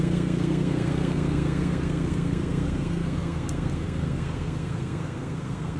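Steady low engine hum, fading slowly toward the end.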